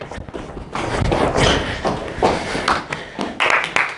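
Thumps and shuffling footsteps with brief voices, then a few people clapping their hands from about three seconds in.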